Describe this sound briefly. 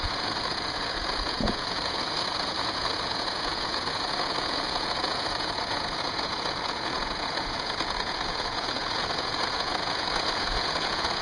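Gas canister stove burner hissing steadily under a homemade aluminum foil cup of water that is coming to a boil.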